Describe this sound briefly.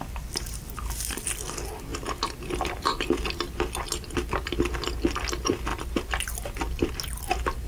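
Close-miked chewing of triple chocolate cheesecake: a steady stream of small mouth clicks over a low, constant hum.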